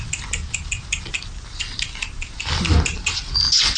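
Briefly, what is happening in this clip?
American Hairless Terrier puppies playing and squealing.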